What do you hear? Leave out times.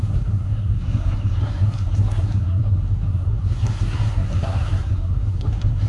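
Outboard motor of a small aluminium fishing boat running steadily at low throttle, a continuous low hum, as the boat is driven up onto its trailer.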